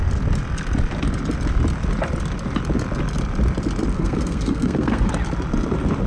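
Footsteps and carried fishing gear clattering along the planks of a wooden pier: a dense, irregular run of small knocks and clicks over a low rumble.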